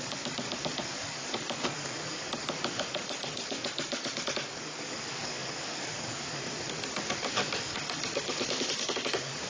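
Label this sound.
clicking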